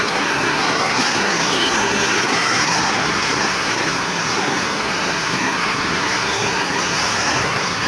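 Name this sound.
traffic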